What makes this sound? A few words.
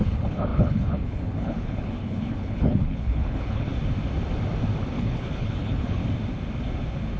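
wind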